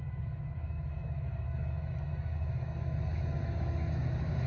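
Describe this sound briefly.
Approaching Union Pacific freight train led by an EMD GP60 locomotive, its two-stroke V16 diesel rumbling and growing steadily louder as it nears the crossing.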